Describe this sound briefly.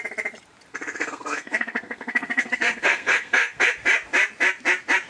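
Ducks quacking: long runs of rapid, evenly repeated quacks, broken by a few short pauses.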